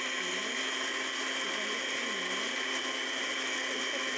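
Countertop blender running steadily at full speed, grinding chocolate cookies into crumbs.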